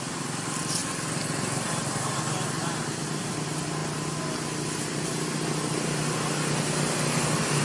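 An engine running steadily with a low hum over a constant hiss, growing a little louder about three quarters of the way through.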